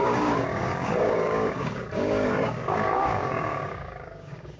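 Lionesses and a leopard snarling and growling at each other in a close-quarters fight, in two long loud bouts with a brief break about two seconds in, dying away near the end.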